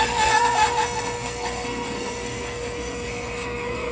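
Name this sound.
hand tool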